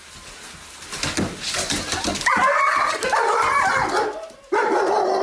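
A dog yelping and whining in high, wavering cries from about two and a half seconds in, after a stretch of thumps and scrabbling.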